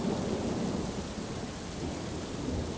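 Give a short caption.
Steady rain falling.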